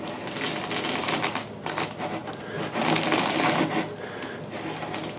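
Hook-and-loop sandpaper being unrolled and pressed onto the drum of a homemade drum sander: papery rustling and crackling, loudest about two and a half seconds in.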